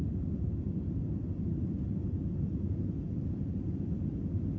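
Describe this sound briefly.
Jet airliner cabin noise during the climb after takeoff: a steady low rumble of engines and rushing air, heard from inside the cabin.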